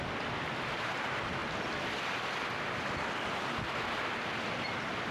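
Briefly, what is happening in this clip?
A steady wash of noise from a distant parade of motorboats and the water they stir up on a lake, swelling a little a couple of times.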